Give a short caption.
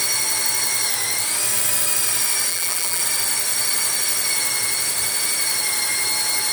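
Cordless drill motor whining steadily as a 21/64 bit cuts into an aluminum shock reservoir cap.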